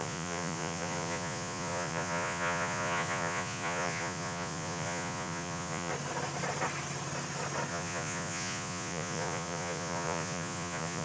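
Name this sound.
spray gun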